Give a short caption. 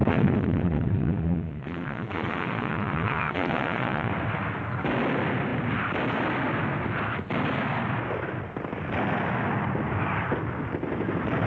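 Artillery fire from 75 mm light infantry guns: repeated shots and blasts over a continuous noisy rumble of battle.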